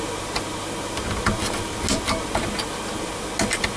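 Plastic wire-harness connectors being pushed onto the pin headers of a circuit board, giving a series of irregular small clicks and taps. The sharpest click comes about two seconds in, with another near the end.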